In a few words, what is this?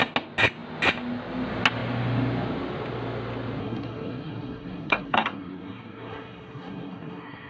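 bicycle hub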